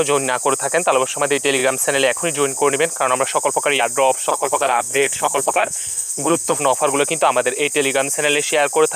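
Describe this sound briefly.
A man speaking continuously, with a steady high-pitched hiss underneath.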